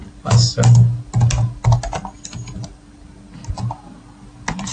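Typing on a computer keyboard: irregular runs of key clicks, with a quieter lull a little past the middle.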